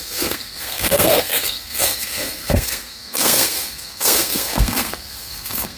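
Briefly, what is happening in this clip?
Weeds being pulled up by gloved hands: irregular ripping and rustling of stems and leaves.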